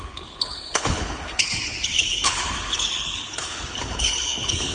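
Badminton doubles rally: several sharp racket hits on the shuttlecock, shoes squeaking on the wooden court floor, and dull footfalls.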